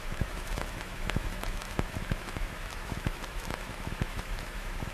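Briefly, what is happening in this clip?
Static noise.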